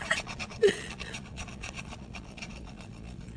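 A woman laughs briefly, then a scratcher tool scrapes the coating off a scratch-off lottery ticket in many quick, faint strokes.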